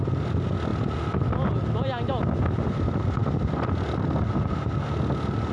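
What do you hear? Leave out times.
Continuous road noise from moving vehicles: engine drone and tyre noise with wind buffeting the microphone, and a thin steady whine running through it.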